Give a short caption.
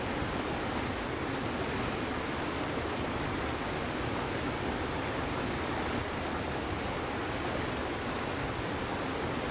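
Shallow rocky creek rushing over stones close to the microphone: a loud, steady rush of water.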